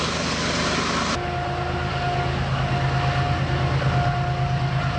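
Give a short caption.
Diesel-electric freight locomotives running on the line: a steady, loud low engine drone with wheel and rail noise.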